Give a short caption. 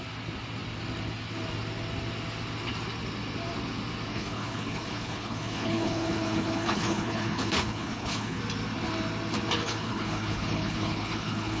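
Diesel engine of farm haying machinery running steadily, with a few sharp knocks.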